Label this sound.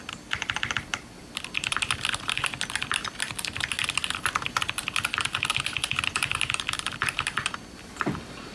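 mechanical keyboard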